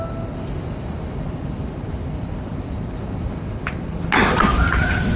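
Steady, high-pitched insect chirring in the background ambience. A few sharp clicks or knocks come about four seconds in.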